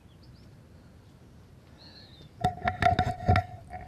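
Handling noise from an action camera being moved and turned around: a quick run of about six sharp knocks and clicks, with a brief ringing tone, starting a little past halfway after near quiet.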